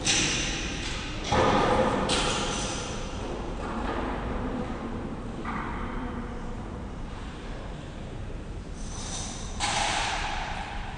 Maribor, Sv. Marija church - St.Mary parish, church ambience
inside Sv.Marija church
(SD702 Audio Technica BP4025)
31 July 2012, 12:20